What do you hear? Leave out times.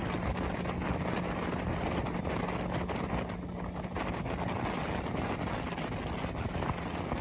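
Jet boat running at speed up a river: steady engine and jet-drive noise mixed with rushing water.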